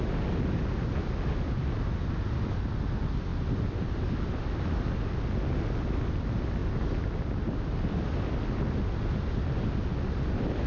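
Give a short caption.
Wind buffeting the microphone over the wash of choppy open-sea waves: a steady, unbroken noise heaviest in the low end.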